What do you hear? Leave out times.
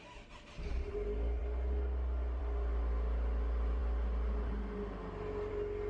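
Cold start of a Cadillac ATS's 2.0 L turbocharged four-cylinder after sitting about two weeks, heard at the tailpipe.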